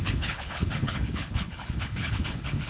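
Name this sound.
train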